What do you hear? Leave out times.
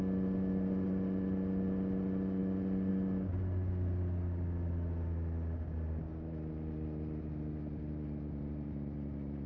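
A 2023 Yamaha XSR900's three-cylinder engine running through a Spark aftermarket exhaust while riding.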